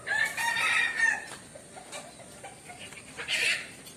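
A rooster crowing: one long call of just over a second, followed by a shorter burst near the end.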